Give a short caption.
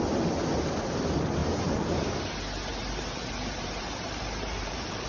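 Loud rushing of a brown floodwater torrent surging past bridge piers.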